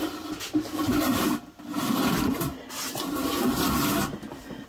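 A swivel chair being pulled and shuffled into place at a desk, in several scraping, rubbing strokes of about half a second to a second each, with a short knock about a second in.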